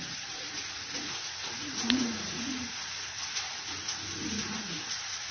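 Thin potato slices sizzling softly in mustard oil on a flat tawa over a gas flame, with a single small click nearly two seconds in.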